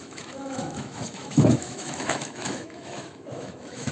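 Plastic courier mailer rustling as it is pulled off a cardboard box, with one loud thump a little over one and a half seconds in.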